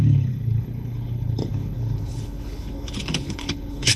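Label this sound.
rumble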